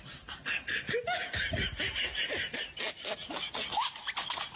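People laughing in rapid short bursts, with a few squealing notes that rise in pitch.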